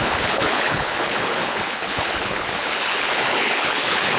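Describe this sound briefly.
Sea waves washing on a shore.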